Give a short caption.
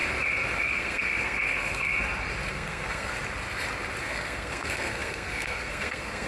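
Steady outdoor forest background hiss.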